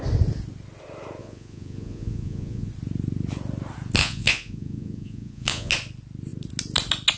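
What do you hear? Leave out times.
A seal-point cat purring right against the microphone, a steady low rumble that swells and fades with each breath.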